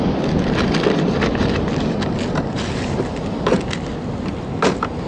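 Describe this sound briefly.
Steady wind blowing over the microphone with surf below, and scattered light knocks and clicks.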